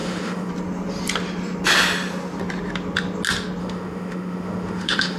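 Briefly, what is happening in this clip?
Scattered light clicks and taps.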